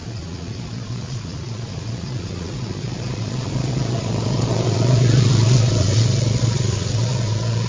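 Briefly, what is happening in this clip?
A motor engine running.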